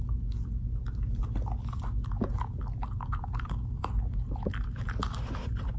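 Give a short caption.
Dapple dachshund chewing and biting, a fast irregular run of small crunching clicks, as he works at a treat or its packaging to get it open. A steady low hum runs underneath.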